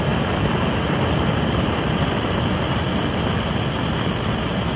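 Handheld gas blowtorch burning with a steady hiss, its flame held on a thick silicone-insulated battery cable.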